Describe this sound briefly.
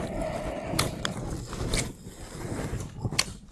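Lure fishing with a baitcasting reel.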